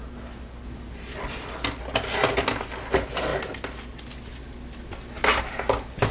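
Plastic Lego Technic parts clicking and rattling as the half-built wheel loader model is handled and turned around. The clicks and clatters start about one and a half seconds in and come in an irregular run.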